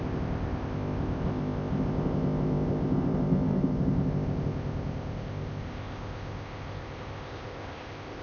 南田海岸, 台東縣達仁鄉 - In the bush
At the beach, Sound of the waves, In the bush
Zoom H2n MS+XY